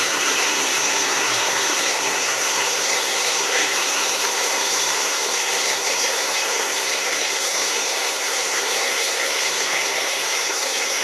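Handheld hair dryer blowing steadily onto a newborn puppy to dry and warm it: an even rush of air with a faint motor whine.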